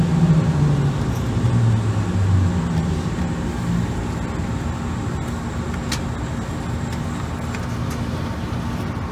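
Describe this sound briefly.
Airport people-mover tram running and slowing to a stop, its motor whine falling in pitch as it brakes into the station, over a steady rumble.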